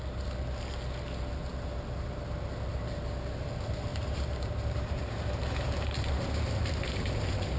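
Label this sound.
ambient noise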